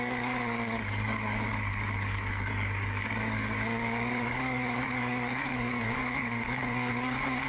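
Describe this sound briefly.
Pitster Pro 140cc pit bike's single-cylinder four-stroke engine running under way, its pitch rising and falling with the throttle.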